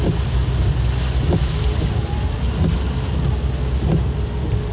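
Steady road and engine rumble inside a moving car, with the windshield wipers sweeping about every second and a quarter, each pass marked by a short knock.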